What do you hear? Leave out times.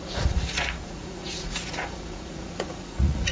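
Room tone with a steady low hum and a thin high whine, broken by scattered small clicks and a few short soft rustles.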